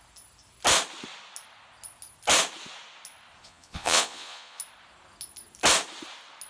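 Semi-automatic pistol with a drum magazine fired as single shots at a slow, steady pace: four sharp shots about a second and a half apart, and a fifth right at the end, each followed by a brief echo.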